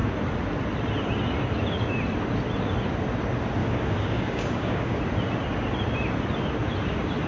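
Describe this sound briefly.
Steady city background.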